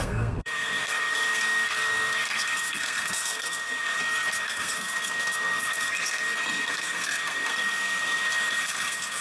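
Vacuum cleaner running with a steady high-pitched motor whine as its hose sucks dirt out of a truck's plastic air filter housing, with scattered light clicks. It starts abruptly just under a second in.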